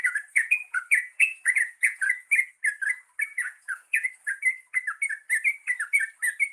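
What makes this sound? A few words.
bulbul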